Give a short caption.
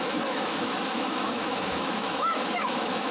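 Waterfall's steady rush of falling water splashing onto rocks close by.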